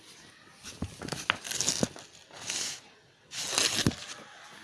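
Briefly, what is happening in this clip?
The fabric of a pop-up play tent rustling and crinkling as it is handled, in irregular bursts with two short pauses.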